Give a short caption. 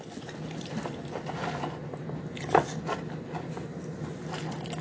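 A dog eating a wet meal of chicken, rice and egg from a bowl.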